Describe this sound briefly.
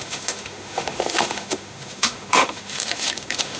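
Slime being poked and squeezed by hand.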